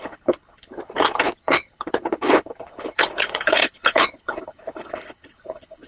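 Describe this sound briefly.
Scattered sharp clicks, knocks and scrapes of wood and steel parts being handled on a homemade metal wood lathe as a workpiece is fitted between the centres and the tailstock and tool rest are set.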